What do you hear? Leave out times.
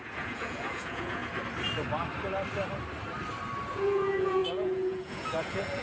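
Busy street traffic: motorbikes and other vehicles running close by, with people talking in the crowd.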